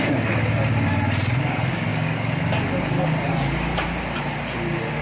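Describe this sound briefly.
Indistinct background voices over a low, steady hum, with a few faint clicks.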